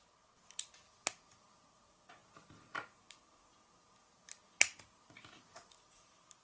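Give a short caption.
K'nex plastic rods and connectors clicking and snapping together as pieces are fitted by hand: irregular sharp clicks, a few louder snaps among them.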